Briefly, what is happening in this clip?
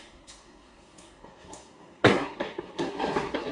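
A spoon and the plastic lid and pusher knock and click against a food processor's bowl.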